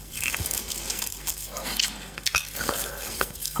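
Close-miked biting and chewing on a giant gummy candy, a run of irregular wet clicks and smacks of teeth and mouth on the hard gummy.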